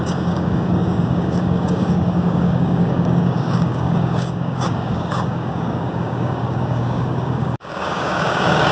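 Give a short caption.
Engine and road noise of a 2006 Ford Mustang's 4.0 V6, in short clips cut together. It opens with a steady low hum.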